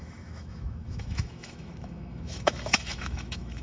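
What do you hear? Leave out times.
Low rumble of wind and handling noise on a phone microphone carried along a pier.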